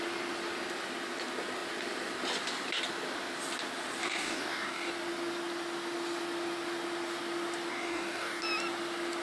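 Month-old kittens moving about in a cardboard box: a few sharp clicks and scrapes about two and a half to four and a half seconds in, and one brief high mew near the end, over a steady low electrical hum.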